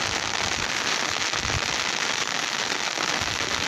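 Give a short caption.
Rain falling steadily: a dense, even patter of drops.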